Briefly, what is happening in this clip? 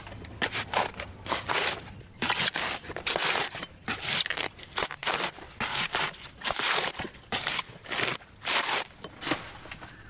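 Heavy knife chopping into the fibrous husk of a green coconut: a quick, irregular run of sharp strikes mixed with rasping as husk fibre is hacked and torn.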